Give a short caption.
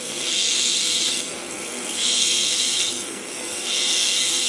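TIG welding arc on aluminium buzzing steadily from a Primeweld welder.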